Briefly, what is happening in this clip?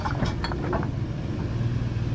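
A 4x4's engine running steadily on a rocky off-road trail.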